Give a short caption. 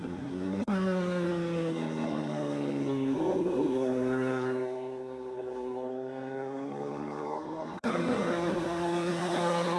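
Sport motorcycles passing one after another through a curve, engines revving: the pitch falls as they slow into the bend and rises as they accelerate out. The sound changes abruptly several times.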